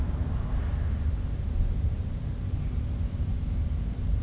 inner yard window, Piazza Cornelia Romana, Trieste, Italy - dreams
9 September, 01:25